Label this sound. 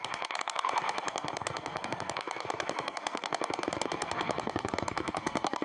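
machine gun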